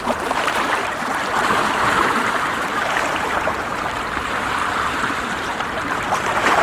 Karmøy, Norwegen - Norway, Akresand, beach, water rock
At Akrasand beach on a mild windy summer day. The sound of water waves rushing to the hear stoney obersprung. In the distance the gurgeling sound of a water maelstrom.
-international sound scapes - topographic field recordings and social ambiences